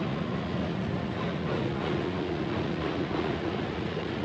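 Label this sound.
freight train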